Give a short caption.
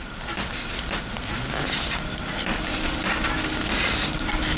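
Circular knitting needles ticking against each other while stitches are knitted, a handful of faint, sharp clicks at irregular intervals.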